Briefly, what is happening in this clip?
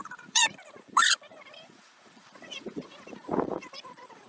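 An animal's call.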